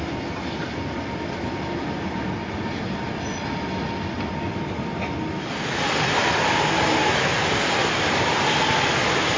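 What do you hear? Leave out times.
Heritage train running on rails, the wheels clattering steadily.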